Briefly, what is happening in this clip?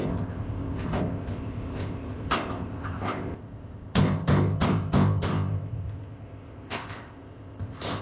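Sharp metal knocks and clanks from work on hand-forged bumper brackets at a car's front bumper.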